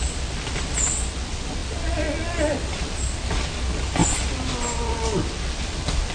Parry Sound, Unorganized, Centre Part, ON, Canada - Moose Cow&Bull MatingSeason Oct72015 0916
Cow and Bull moose calling and moving through woods during mating season in October, 2016. Recorded at Warbler's Roost in South River, Ontario, Canada.